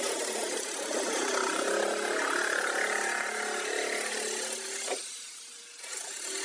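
Reciprocating saw (Sawzall) cutting through a boat hull, running steadily under load. It stops briefly about five seconds in, then starts cutting again near the end.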